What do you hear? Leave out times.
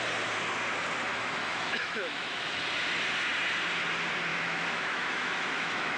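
Steady noise of passing street traffic.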